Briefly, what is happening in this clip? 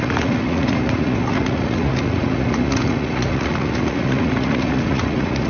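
A steady low hum, with faint scattered crackles and rustles as potting soil is poured from a plastic bag into a flowerpot.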